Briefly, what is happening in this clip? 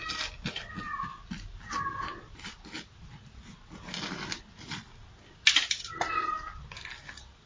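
Silicone pastry brush dabbing and rubbing melted butter over freshly baked buns.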